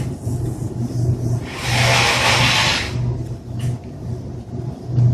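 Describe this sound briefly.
Steady low hum.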